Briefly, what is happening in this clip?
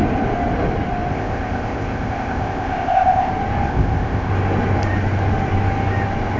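Toyo Denki GTO VVVF inverter drive of a Hankyu 8300 series train heard from inside the car: a whine of several tones climbing slowly and steadily in pitch as the train gathers speed, over the rumble of the wheels on the rails.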